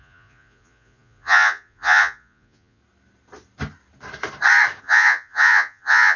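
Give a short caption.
House crows cawing: short, harsh caws in groups of two or three.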